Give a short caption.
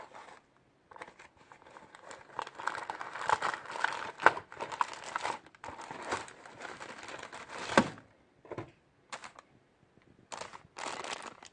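Clear plastic wrapping and a plastic biscuit tray crinkling and rustling as they are handled and taken out of a cardboard box, in irregular bursts with short pauses.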